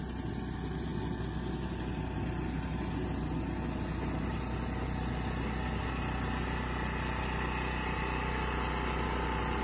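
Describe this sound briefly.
Walk-behind power reaper's small air-cooled diesel engine running steadily under load while its cutter bar cuts tall crop stalks.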